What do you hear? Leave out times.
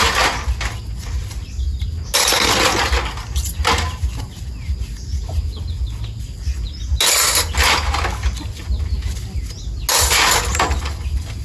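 Chickens clucking.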